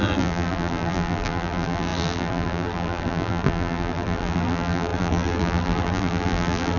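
Steady low rumble of a car's engine and tyres heard from inside the cabin while driving, with a single click about three and a half seconds in.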